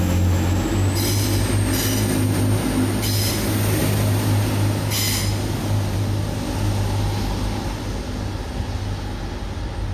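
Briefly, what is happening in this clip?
A diesel multiple unit train runs past the platform with a steady low engine hum and a high whine that rises in pitch.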